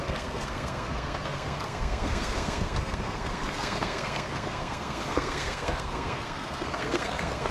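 Wind buffeting the microphone over lapping sea water, a steady rushing noise, with a few faint distant voices.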